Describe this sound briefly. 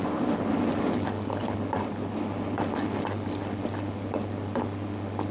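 Metal spoon stirring melting white chocolate in a stainless steel bowl over a water bath: faint scraping with scattered light clicks of the spoon against the bowl, over a low steady hum.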